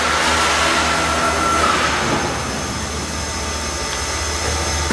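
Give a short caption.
Homag BAZ 20 CNC woodworking machining centre running: a steady low hum under the whine of its axis drives, which rises, holds and falls several times as the head travels.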